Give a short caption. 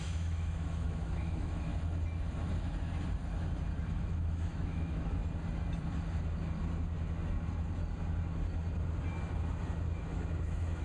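Freight train of multilevel auto rack cars rolling past: a steady, loud rumble of steel wheels on rail.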